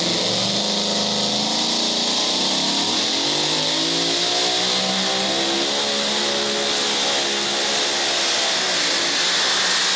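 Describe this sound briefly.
Supercharged engine of a two-wheel-drive Chevrolet pulling truck running at full throttle under load as it drags the pulling sled.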